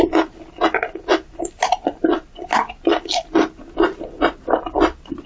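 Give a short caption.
Close-miked chewing of grilled eel in a lettuce wrap.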